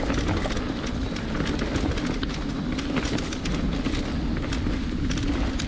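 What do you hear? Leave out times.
Santa Cruz Nomad mountain bike riding a rough dirt and rock trail, heard on a bike-mounted action camera: a steady low rumble of tyres and wind with many quick clicks and rattles from the bike.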